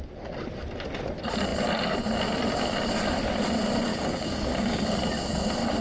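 Steady rushing of wind and water around a sailboat under way, growing abruptly louder about a second in.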